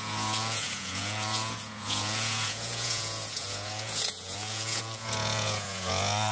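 Lawn mower engine running hard, its pitch dipping and rising about once a second as it cuts.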